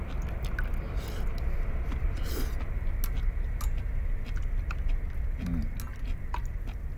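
A person eating miso soup with chopsticks from a metal pot: chewing, with scattered light clicks of the chopsticks against the pot, over a steady low background rumble.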